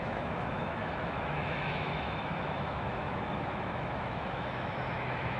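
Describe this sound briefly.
Airbus A380-861's four Engine Alliance GP7200 turbofans running at low taxi power.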